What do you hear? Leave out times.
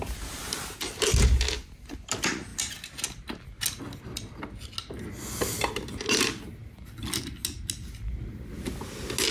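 Irregular clicks and clatter of small hard toy pieces being handled and set down.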